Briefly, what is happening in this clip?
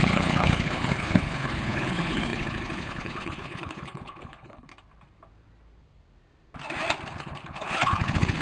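A salvaged walk-behind petrol lawn mower engine, its carburettor and air filter uncleaned, pull-started: a few quick cord pulls.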